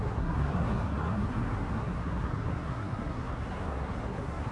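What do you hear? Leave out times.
Powder-snow avalanche rushing down a mountainside.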